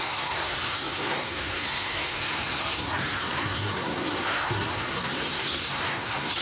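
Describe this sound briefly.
Kitchen mixer tap running steadily into a stainless steel sink, the water splashing over hands, a cloth and brush heads rinsed under it.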